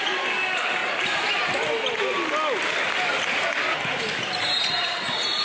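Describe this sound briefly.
Live gym sound of a basketball game: a ball dribbled on a hardwood floor amid spectators' voices and short squeaky glides from the court.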